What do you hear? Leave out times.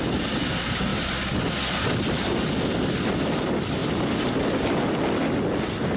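Kubota L5018 tractor's diesel engine running steadily under load while driving a rear-mounted straw slasher that cuts through dry rice stubble.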